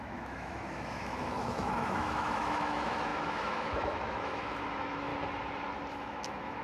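A car passing by, its tyre and engine noise swelling to a peak just before the middle and then slowly fading, with one brief thump near the loudest point.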